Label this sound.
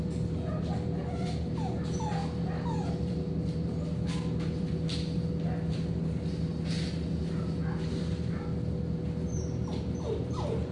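dog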